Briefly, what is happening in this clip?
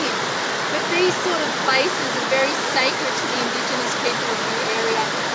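Steady, even rush of water from a small waterfall and cascades running over smooth rock.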